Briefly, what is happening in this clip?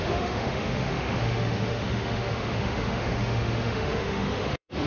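Steady mechanical hum with a rushing hiss, typical of the ventilation and water-circulation machinery in an aquarium hall.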